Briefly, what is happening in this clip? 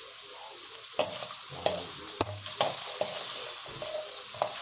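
Carrot cubes sizzling steadily in hot oil in a wok.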